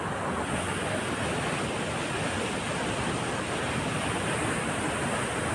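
Steady loud rush of churning white water pouring through a canal fall (jhal) in high flow.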